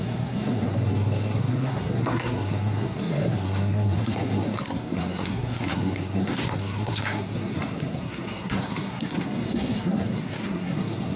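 Rambutan simmering in spiced sugar-and-honey syrup in a pot, with scattered bubbling pops and sharp clicks over a steady low hum.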